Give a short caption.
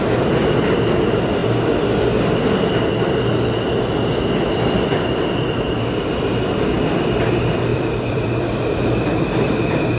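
New York City subway trains moving in an underground station: a steady rumble of wheels on rail.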